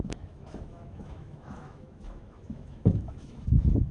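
Footsteps and knocks from a phone held in the hand while walking, with two heavy thumps near the end.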